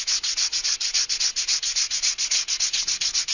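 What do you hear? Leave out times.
Hand sanding of wood: quick, even rubbing strokes.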